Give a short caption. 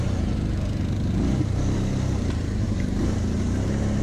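Kawasaki KVF 750 Brute Force ATV's V-twin engine, heard from on board while riding, revving up and falling back again and again over rough, uneven trail.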